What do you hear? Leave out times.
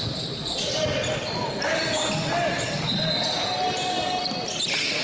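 Basketball game sounds echoing in a gym: a basketball bouncing on the court among the voices of players and spectators.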